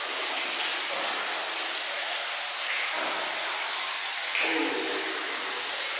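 Steady hiss of running water in a hammam, with faint voices now and then in the background.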